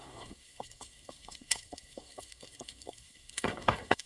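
A brief low tone, then a run of about ten small squeaky clicks at roughly four a second, then three loud knocks in quick succession near the end.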